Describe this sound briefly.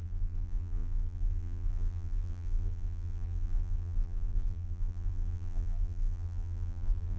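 4x4 driving up a rough gravel road: a steady low rumble of engine and tyres, with wind buffeting the microphone. A faint engine hum surfaces now and then.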